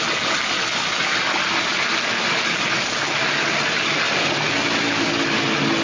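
Hot oil sizzling in a wok as shrimp deep-fry, a steady, even hiss of bubbling fat.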